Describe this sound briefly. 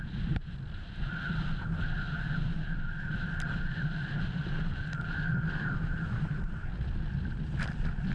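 Strong wind buffeting the action camera's microphone while kiteboarding over choppy water, a loud steady rumbling rush with the hiss of the board and spray on the water.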